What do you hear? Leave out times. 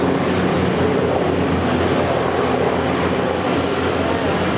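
Steady engine drone with a low hum over open water, from the rescue demonstration's craft: the inshore lifeboat's outboards and the rescue helicopter that lifts the winchman.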